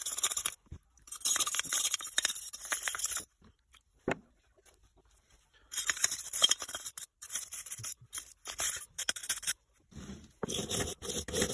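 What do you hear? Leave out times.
Stiff brush scrubbing rusty hand-drill parts.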